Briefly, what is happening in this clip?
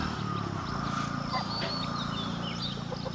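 Outdoor ambience with small birds chirping.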